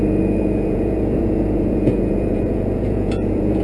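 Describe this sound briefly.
Occasional light metallic clinks and taps of steel on steel as tongs, bar stock and anvil are handled.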